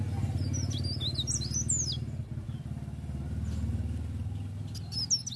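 A caged cikrak daun leaf warbler sings quick, high, twisting phrases twice: once about a second in, and again near the end. A steady low engine drone runs under it and is louder than the bird.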